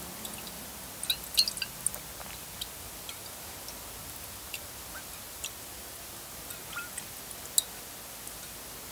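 Water swirled by hand in a glass laboratory beaker to dissolve urea, sloshing faintly, with scattered small clicks and ticks, a cluster of them about a second in.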